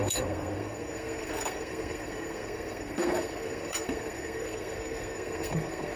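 A metal lathe's steady running hum fades in the first second, leaving a faint steady hum. A few sharp clicks and knocks follow from handling a hand drill fitted to the lathe's top slide feed screw, the loudest about three seconds in.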